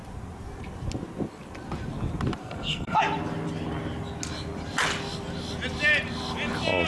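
A slowpitch softball bat strikes the ball with a sharp crack about five seconds in, sending it deep to left-center. A short loud shout comes a couple of seconds before the hit, and voices follow it.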